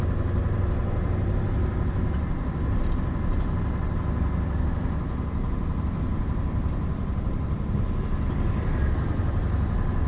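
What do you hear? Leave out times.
Scania R520 truck heard from inside the cab: the 16-litre V8 diesel running under way with steady road noise.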